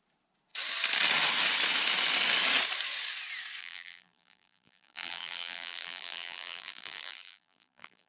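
A cordless Saker mini chainsaw runs and cuts brush for about two seconds, then winds down. A second, quieter stretch of rough noise follows midway. Insects trill steadily in the background.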